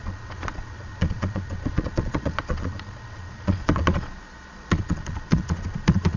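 Typing on a computer keyboard: irregular runs of keystrokes with a short pause between them, as a login password is entered.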